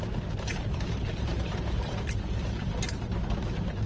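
Plastic fork clicking and scraping against a plastic takeout tray while cutting pancakes: a few sharp, separate clicks over a steady low rumble in a car cabin.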